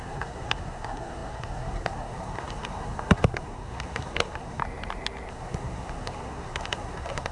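Steady hum of distant airliner jet engines running at low power, under irregular sharp ticks of raindrops striking the camera, with one louder knock about three seconds in.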